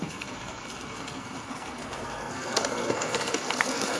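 Model A4 Pacific locomotive with Pullman coaches running along model railway track, its wheels clicking over the rail joints. The sound grows louder from a little under three seconds in as the train draws close.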